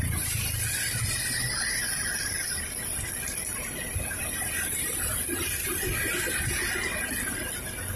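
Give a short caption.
Heavy rain falling steadily.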